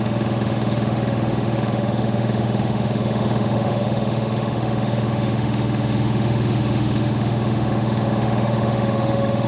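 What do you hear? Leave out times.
Outrigger boat's engine running steadily under way, an even drone that does not change in pitch or level.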